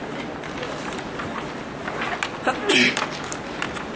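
Steady room noise in a lecture class. A few small clicks come about two seconds in, then one short, loud vocal burst from a person about three seconds in.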